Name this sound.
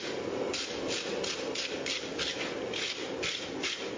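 blacksmith hammer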